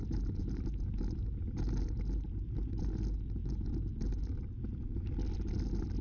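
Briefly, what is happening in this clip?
Steady low rumble of wind buffeting the microphone of a camera riding along on a bicycle, with scattered clicks and rattles from the bike rolling over a gravel trail.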